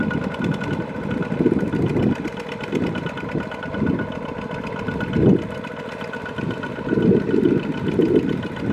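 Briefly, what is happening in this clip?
Two-wheel walking tractor's single-cylinder diesel engine running under load as it hauls a loaded trailer through deep paddy mud.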